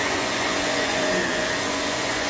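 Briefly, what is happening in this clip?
Upright vacuum cleaner running steadily as it is pushed back and forth over carpet, a constant motor hum with a few steady tones in it.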